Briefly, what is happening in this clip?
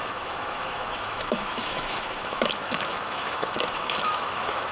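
Scattered light clicks and taps, about a dozen spread unevenly, from cookware and utensils being handled around an opened Instant Pot pressure cooker, over a faint steady hiss.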